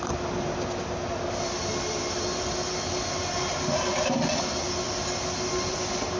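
Steady workshop machine hum with a constant low tone, and a brief clatter a little under four and a half seconds in as the mechanic handles parts.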